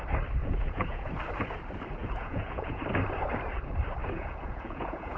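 Choppy seawater slapping and splashing against the hull of a moving pedal-driven fishing kayak, with wind rumbling on the microphone. The slaps come irregularly over a steady rush of water.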